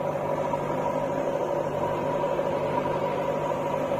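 JCB 3DX backhoe loader's diesel engine running steadily as its backhoe arm digs, with a steady high whine over the engine drone.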